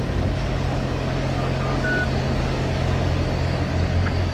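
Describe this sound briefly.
Diesel freight locomotives working steadily as a train pulls out: a continuous low engine drone.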